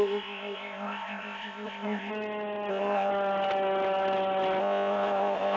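Two-stroke scooter engine of a Yamaha Jog RR, tuned with a Hebo kit, running at high revs: a buzzing whine that slowly falls in pitch. A rushing noise swells near the end.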